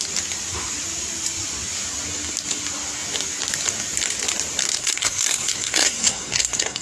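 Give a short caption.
Thin plastic sachet crinkling in the hands and being snipped open with scissors.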